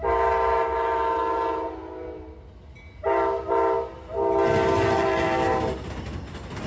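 Amtrak passenger train's GE Genesis diesel locomotive sounding its horn as it approaches: a long blast, two short blasts, then another long blast. After that its wheels clatter over the rail joints as the cars roll past, with the horn sounding again more quietly near the end.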